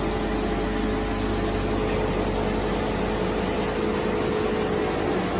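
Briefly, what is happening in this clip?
QD-600SA copper wire granulator recycling line running: a steady mechanical hum of electric motors, conveyors and a vibrating separator table over a constant hiss of noise.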